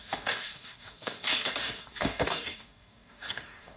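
Tarot cards being handled and shuffled: a series of brief, soft rustles and flicks of card stock.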